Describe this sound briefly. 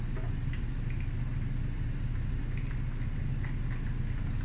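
A steady low machine hum in the background.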